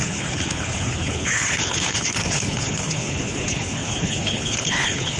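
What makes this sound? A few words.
crow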